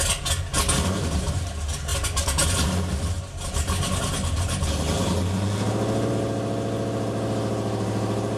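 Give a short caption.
Car engine running unevenly.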